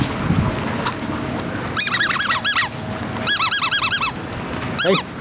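Squeaky rubber toy ball being chomped in a puppy's mouth: rapid high-pitched squeaks in three bursts, about two seconds in, at three and a half seconds, and a short one near the end.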